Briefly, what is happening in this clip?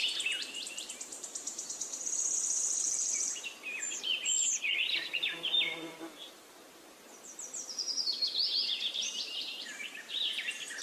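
Birdsong.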